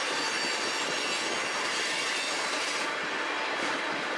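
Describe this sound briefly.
Freight train of railroad tank cars rolling past: steady rumble and rattle of steel wheels on the rails.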